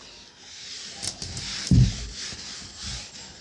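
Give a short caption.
A cloth duster rubbing and wiping across a whiteboard.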